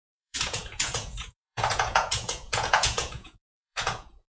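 Typing on a computer keyboard: rapid keystrokes in three short runs separated by pauses, the last run brief.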